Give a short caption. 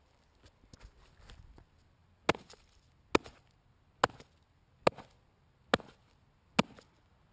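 An axe chopping down repeatedly onto a pair of canvas skate shoes lying on the ground.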